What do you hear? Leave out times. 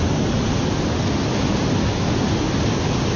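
Heavy ocean surf breaking and washing over shoreline rocks: a loud, steady rush of water with wind on the microphone.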